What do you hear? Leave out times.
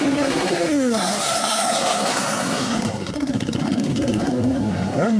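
Several motorcycles running at low speed, one or more revved over and over so that the engine pitch rises and falls repeatedly. A few longer revs drop away later on.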